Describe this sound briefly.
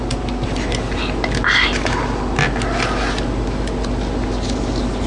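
Stickers being peeled from a sticker sheet and pressed onto paper: scattered light clicks and taps of fingers on paper.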